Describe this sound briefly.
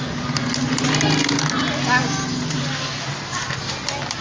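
Voices talking in the background over a steady low hum, with scattered sharp plastic clicks and knocks from a push-button boxing-robot toy as its two robots are made to punch.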